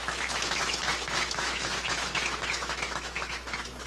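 Audience applauding faintly, many hands clapping, tapering off near the end.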